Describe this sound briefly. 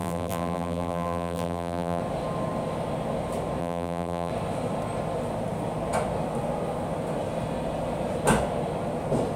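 Steady hum of kitchen machinery.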